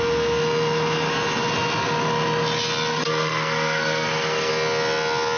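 Over-under double-sided planer running loud and steady, its two 30 hp cutterhead motors and feed belt planing a spalted maple slab top and bottom in a single pass. Several steady held tones sit over the noise of the cut, which gets brighter about two and a half seconds in.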